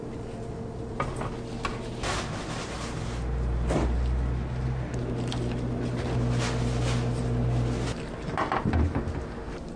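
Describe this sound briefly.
Burger-stall food-prep sounds.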